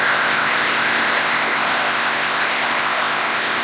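Rain falling steadily, a loud, even hiss with no breaks.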